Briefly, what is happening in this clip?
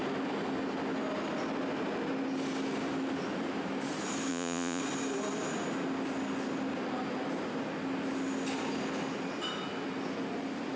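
New York City subway train running on the Lexington Avenue Line, its wheels clattering over the rail joints.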